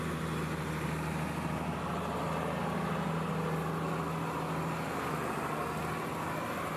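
Large farm tractor's diesel engine running steadily at an even, low pitch.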